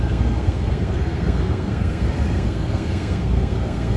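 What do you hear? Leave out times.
Car cabin rumble: a steady low hum of the filming car's engine and surroundings, heard from inside the vehicle.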